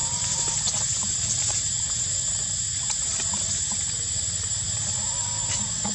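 Forest ambience: a steady high-pitched drone over a low rumble. Faint brief calls come in the first second and again near the end, with a few light rustling clicks.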